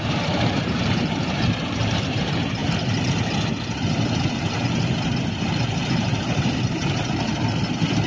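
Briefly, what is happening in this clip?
Combine harvester with a Mercedes diesel engine running steadily under load while cutting wheat, with the engine and the header and threshing machinery making one continuous mechanical drone.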